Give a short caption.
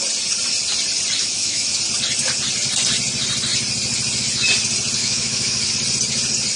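Tap water running steadily into a plastic tub and trickling over its rim, with a few sharp clicks.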